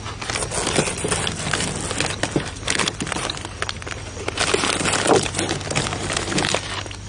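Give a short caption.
Chewing a crisp KitKat wafer bar.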